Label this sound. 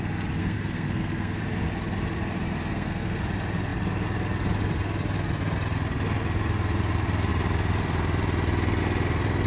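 skid steer engine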